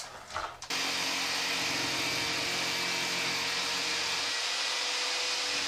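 A mains electric motor, of a power tool or workshop vacuum, runs at one steady speed for about six seconds. It starts abruptly about half a second in and cuts off near the end, with a few knocks before it.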